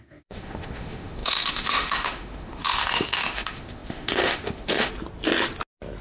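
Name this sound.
crunching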